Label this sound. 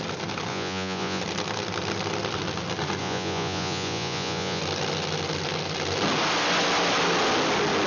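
race car engine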